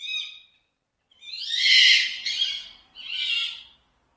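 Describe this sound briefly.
Fox mating calls.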